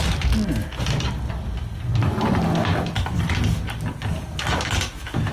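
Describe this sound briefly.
Wooden boards and a wooden frame of a homemade workstation knocking and scraping as they are handled and set in place: a string of knocks and scrapes.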